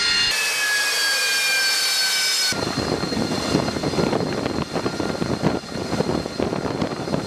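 AV-8B Harrier II's Pegasus turbofan whining with several high tones slowly falling in pitch. About two seconds in, a hard cut switches to a Seahawk helicopter landing: a dense, rapidly pulsing rotor and turbine rumble.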